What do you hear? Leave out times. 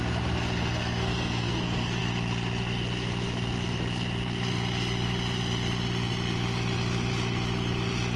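Diesel tractor engines running steadily under heavy load, with a low, even drone as two tractors hitched together pull against each other in a tug-of-war.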